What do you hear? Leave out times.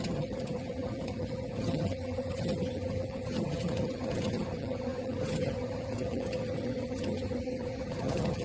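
Vacuum cleaner running steadily through a crevice tool with an even motor hum, sucking confetti off a rug. Many small clicks and rattles come from pieces being pulled up the tube.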